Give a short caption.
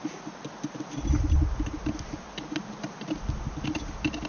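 Hand work on the metal housing of a Holley electric fuel pump: a screwdriver driving its screws, with irregular small clicks and scraping and low knocks as the parts are handled and fitted together.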